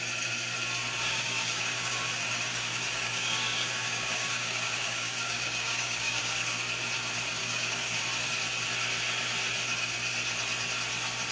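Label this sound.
bench buffer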